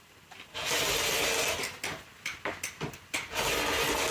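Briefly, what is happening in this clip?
Rotary cutter rolled through fabric along a ruler on a cutting mat.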